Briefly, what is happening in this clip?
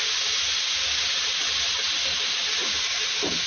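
Sliced onions, green chillies and curry leaves sizzling in hot coconut oil in an aluminium kadai, with the scraping and knocking of stirring against the pan.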